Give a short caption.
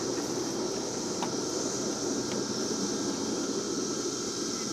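Ride-on miniature live steam locomotive and its riding cars running along the track: a steady running hiss with light rhythmic clicking of the wheels over the rails.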